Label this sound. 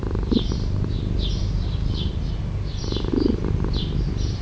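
cat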